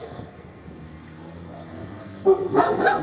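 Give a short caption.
Stray dogs barking in short runs.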